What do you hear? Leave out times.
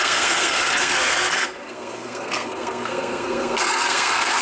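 Vertical bandsaw cutting sheet metal.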